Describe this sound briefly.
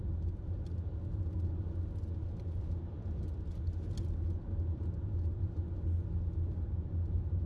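Steady low rumble of a car driving, heard from inside the cabin: road and engine noise at an even level with no change in speed.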